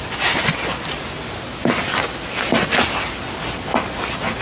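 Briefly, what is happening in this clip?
Camping gear being handled.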